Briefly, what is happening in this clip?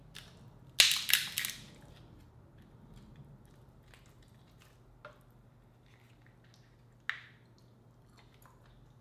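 King crab leg shell being snipped with kitchen scissors and cracked apart by hand: a string of sharp snips and cracks.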